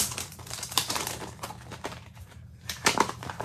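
Clear plastic packaging of a photopolymer stamp set crinkling and clicking as it is opened by hand: an irregular string of crackles and sharp clicks, the sharpest just after the start.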